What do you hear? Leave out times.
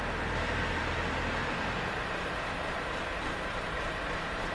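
Backhoe loader's engine running steadily while its hydraulics work the front loader arm.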